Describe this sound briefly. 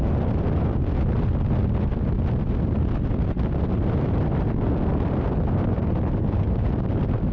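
Loud, steady wind noise buffeting the camera's microphone in skydiving freefall, the air rushing past at freefall speed.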